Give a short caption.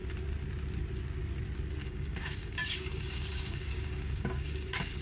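Beaten egg cooking in a buttered non-stick frying pan over low heat, sizzling gently, with scattered small clicks from chopsticks and utensils against the bowl and pan.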